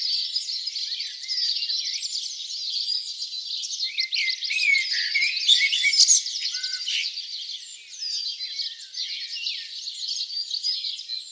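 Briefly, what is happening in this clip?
Dawn chorus.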